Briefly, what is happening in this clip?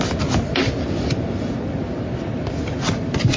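Tarot cards being handled on a wooden table: drawn off the deck, flipped and laid down. Faint, scattered card snaps and taps.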